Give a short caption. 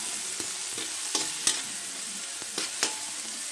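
Carrots, onion and garlic sizzling in oil in a wok, stirred with a metal spatula that scrapes and clicks against the pan now and then.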